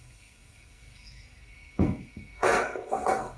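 A soft thump, then two sharper knocks about half a second apart, the first the loudest, as an aluminium drink can and a glass are set down on a wooden table, starting a little after one and a half seconds in.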